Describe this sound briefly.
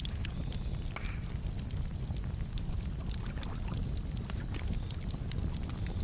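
Wood campfire crackling with scattered sharp pops over a low steady rumble.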